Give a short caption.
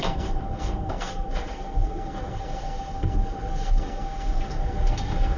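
Scattered light knocks and clacks of someone handling plastic things: the soap bottle is set down and a plastic water jug is picked up. A steady faint hum runs underneath.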